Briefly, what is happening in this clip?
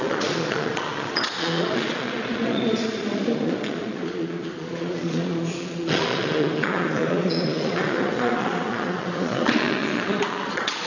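Table tennis rallies: the ball clicks off rubber paddles and the table over and over, with pauses between points. Voices of other people talk steadily in the background of the large hall.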